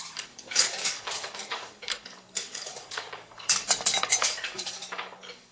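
Wooden backgammon checkers clacking as they are moved on the board, then a quick run of rattling clicks around four seconds in as a pair of dice is thrown and tumbles across the board.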